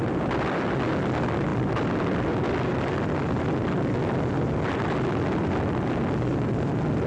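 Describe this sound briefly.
Bombs exploding on a target in a continuous, dense rumble, with a few sharper bursts standing out now and then.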